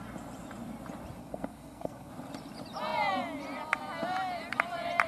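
Players calling out on the field in high-pitched voices, starting about two and a half seconds in, with falling and wavering shouts and a few sharp claps among them.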